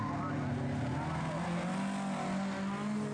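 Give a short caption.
Folk-racing (jokkis) car's engine revving on a gravel track, its note rising and falling throughout.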